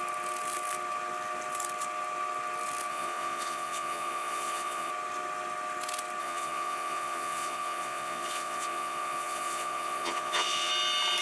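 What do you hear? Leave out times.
Electric hand mixer running, its beaters whipping gelatin powder into water and raising foam, with frequent light clicks.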